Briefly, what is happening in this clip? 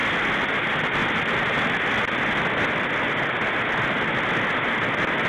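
Heavy hail and rain pelting down in a dense, steady, loud hiss.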